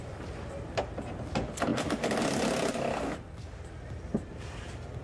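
Cordless drill spinning for about a second and a half, backing out a screw-type clip from the plastic underbody cover, with a few sharp clicks of handling before it and one after.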